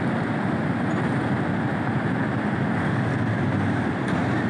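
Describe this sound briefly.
River water rushing over a rocky bed below, a steady even rushing noise.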